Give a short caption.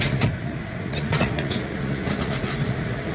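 Minced-fish patty sizzling in oil in a wok.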